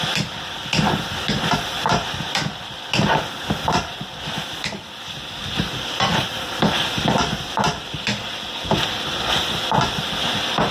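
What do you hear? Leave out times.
A wooden spatula stirring chunks of squash and meat in a stainless steel wok, knocking and scraping against the metal in quick, irregular strokes over a steady sizzle of frying.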